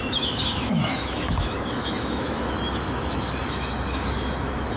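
Steady outdoor river ambience with faint bird chirps, and a few brief knocks and handling noises in the first two seconds as a channel catfish is unhooked.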